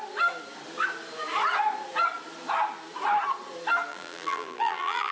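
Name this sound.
dog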